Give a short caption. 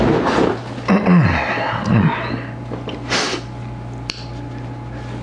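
A man's wordless vocal sounds: several short gasps and exclamations that fall in pitch.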